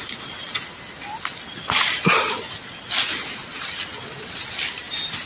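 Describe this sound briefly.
Steady, high-pitched insect chorus shrilling without a break, with a few scattered sharp clicks and soft rustles.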